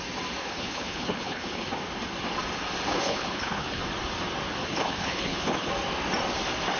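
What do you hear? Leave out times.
Steam-hauled train rolling slowly past, its wheels clicking over the rail joints under a steady rumble.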